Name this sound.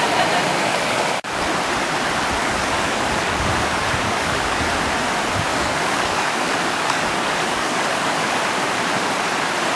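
stream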